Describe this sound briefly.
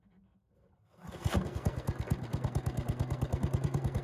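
Old Briggs & Stratton single-cylinder engine on a 1985 yard vacuum being pull-started. About six pulls of the recoil starter turn it over without catching.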